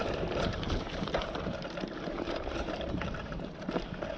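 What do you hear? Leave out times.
Mountain bike rolling fast down a leaf-littered dirt singletrack: a steady rumble of tyres on dirt and leaves with the bike rattling, sharp knocks over bumps a few times, and wind buffeting the microphone.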